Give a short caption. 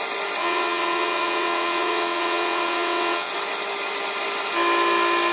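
Boxford BUD lathe running while a cutting tool turns down the outside diameter of a brass bar.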